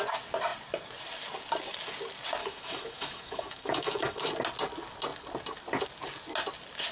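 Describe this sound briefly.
Wooden spatula stir-frying rice in a nonstick frying pan: irregular scraping and tapping against the pan over a faint sizzle.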